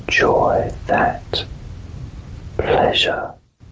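A man whispering two short phrases, the second after a pause of about a second; the sound then cuts off to dead silence shortly before the end.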